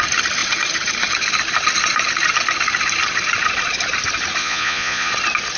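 Knife cutting into a bamboo tube, a dense run of small crackling clicks as the fibres split, over a steady hiss of running water.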